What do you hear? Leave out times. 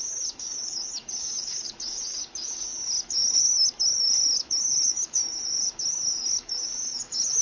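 Young common swift calling: a high, thin trill repeated in rapid series with only brief breaks.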